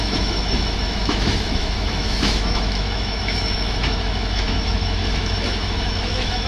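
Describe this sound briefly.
Trains running side by side at close range.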